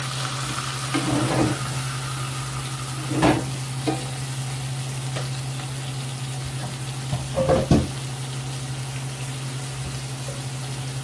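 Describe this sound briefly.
A marinated pork chop searing in a hot cast-iron skillet.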